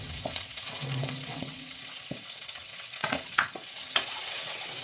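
Chopped vegetables sizzling steadily in hot ghee in a kadai. From about three seconds in, a spatula stirs them, scraping and knocking against the pan in a few sharp clicks.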